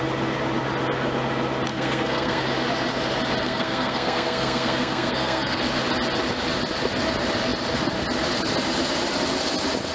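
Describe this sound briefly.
NOHAB MY diesel-electric locomotive hauling a train away from a station, heard from an open carriage window.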